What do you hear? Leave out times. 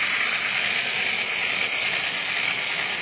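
OO gauge model train running along the layout track, heard from a camera carried on the train.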